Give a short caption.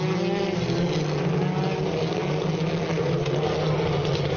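A pack of folkrace cars' engines at full throttle as they race off together, with pitches rising and falling as the drivers rev and change gear.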